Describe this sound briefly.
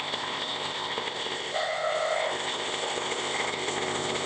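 Sound decoder in an OO gauge Accurascale Class 37 model locomotive playing a recorded English Electric diesel engine under power through the model's small sugarcube speaker.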